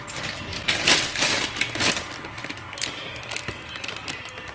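Irregular clicks, taps and plastic rustles from kitchen handling: ingredient packets and a steel mixer-grinder jar being moved about as dry ingredients go into the batter, with the louder knocks about one and two seconds in. The grinder itself is not running.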